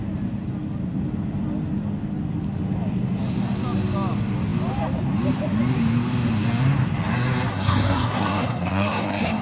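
Classic trials motorcycle engine running steadily at low revs, with people talking over it from about three and a half seconds in.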